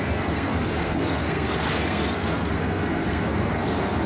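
Steady running noise of a diesel-hauled passenger train standing at a station platform, with a couple of brief knocks.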